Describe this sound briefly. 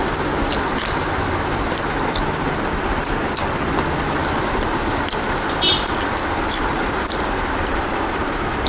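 Close-miked eating: wet chewing and lip smacking of rice and egg curry eaten by hand, with many small sharp mouth clicks throughout and the squish of fingers mixing the rice.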